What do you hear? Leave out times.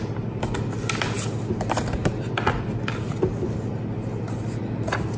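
Thin plastic bag crinkling and rustling as it is pulled out and unfolded, in irregular bursts of handling noise.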